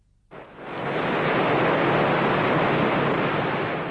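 Steady rushing noise of an erupting volcano's lava fountain. It starts suddenly about half a second in, after near silence, and holds evenly.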